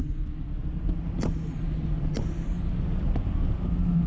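Wind rumbling steadily against the microphone of a camera high up on a parasail rig, with two sharp clicks about one and a half seconds in and again a second later.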